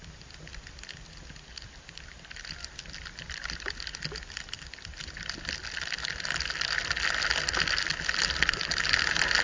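Hiss and scrape of sliding down a snowy slope, growing louder from about three seconds in, over a steady low rumble of wind on the microphone.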